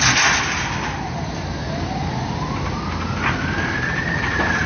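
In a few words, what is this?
siren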